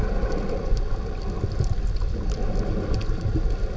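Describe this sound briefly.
Underwater ambience heard through a camera just below the surface: muffled water movement with a steady low rumble, broken by scattered clicks and crackles.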